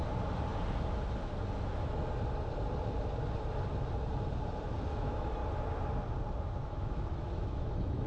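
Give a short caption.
A car driving through city streets.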